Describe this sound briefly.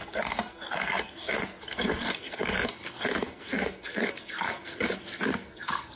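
Clear ice cubes bitten and chewed close to the microphone.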